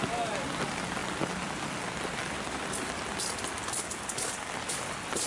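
Steady rain falling, with a run of crisp crunching footsteps on gravel starting about halfway through, roughly two steps a second.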